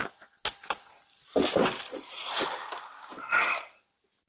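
Dry fallen leaves crunching and rustling in irregular bursts, the longest lasting about two seconds, followed by a single sharp click near the end.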